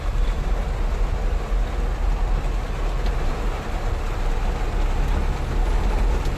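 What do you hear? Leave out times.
Steady low rumble inside a car's cabin: engine and road noise heard through closed, fogged windows.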